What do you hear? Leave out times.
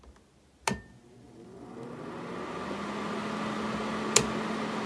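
Aikoper ceramic space heater switched on with a click of its control knob.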